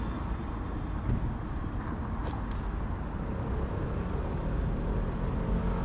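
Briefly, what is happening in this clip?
City road traffic: cars and vans passing at steady speed on a wide street.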